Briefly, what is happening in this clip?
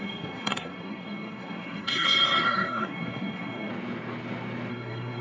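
Electric dough sheeter running steadily with a low hum as bread dough is fed between its steel rollers.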